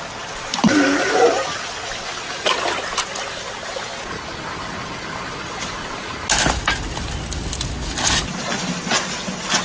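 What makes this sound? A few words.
knife chopping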